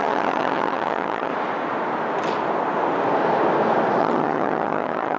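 Steady outdoor background rumble that swells slightly around the middle, with a couple of faint light ticks and no clear pecking strikes.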